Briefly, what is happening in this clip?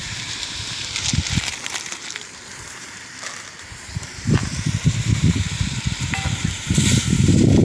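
Stew sizzling and simmering in a cast iron bush baby pot over hot coals, a steady hiss with a few light knocks.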